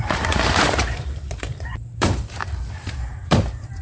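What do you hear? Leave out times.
Machete chopping.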